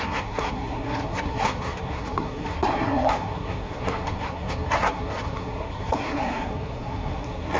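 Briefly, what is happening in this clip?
Tennis rally.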